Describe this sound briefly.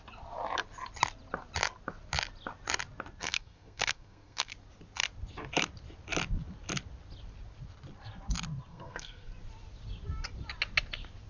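Kitchen scissors snipping through the fin rays around the edge of a raw turbot.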